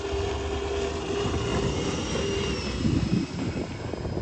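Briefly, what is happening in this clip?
Electric motor of a homemade foam boat whining at a steady pitch as the boat speeds closer.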